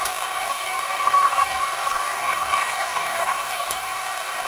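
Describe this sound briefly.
Soft graphite pencil scratching and shading on drawing paper, with small swells in level as the strokes go, over a steady hiss.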